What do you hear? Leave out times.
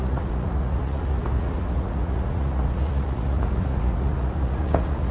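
Crickets chirping at night.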